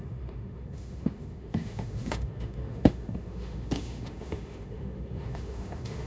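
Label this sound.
handling noise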